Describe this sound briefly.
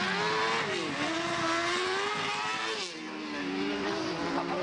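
Racing buggy engines on a dirt autocross track, revving hard, their pitch rising and falling again and again as they accelerate and shift. More than one engine is heard at once.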